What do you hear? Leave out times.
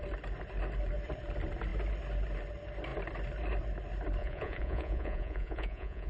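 Rush and splash of water along the hulls of a Hobie Tiger catamaran sailing at speed, with wind buffeting the camera microphone as a heavy low rumble. The noise swells and eases, and a faint hum comes and goes.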